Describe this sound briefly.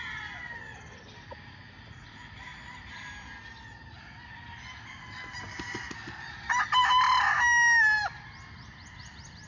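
Gamefowl roosters crowing over and over.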